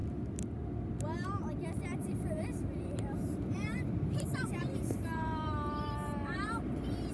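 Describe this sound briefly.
Automatic car wash dryer blowers heard from inside the car: a loud, steady rumble with a thin steady whine above it, as the air drives the water off the car.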